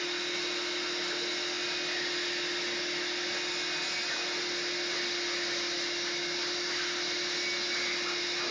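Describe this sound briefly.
Shop vac running steadily, a loud rushing hiss of air with a steady whine, its hose sucking as it is drawn slowly out from under an inflatable kayak's floor.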